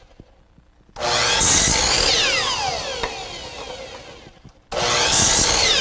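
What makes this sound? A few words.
miter saw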